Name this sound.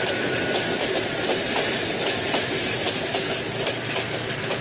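passenger train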